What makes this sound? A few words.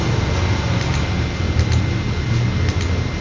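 computer mouse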